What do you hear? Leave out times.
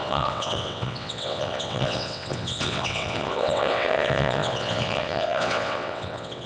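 Floorball game sounds echoing in a large sports hall: players and bench calling and shouting, over repeated knocks of plastic sticks and ball and steps on the court floor.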